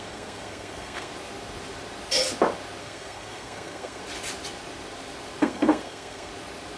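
Plywood boards knocking against each other and against the workbench as the sides of a shallow box are set in place by hand: two pairs of sharp wooden knocks, about two and five and a half seconds in, over a steady background noise.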